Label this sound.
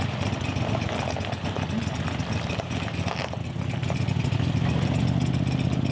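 engine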